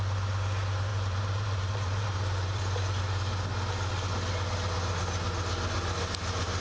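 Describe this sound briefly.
Freightliner Class 70 diesel locomotive with its GE PowerHaul V16 engine running in a steady low drone.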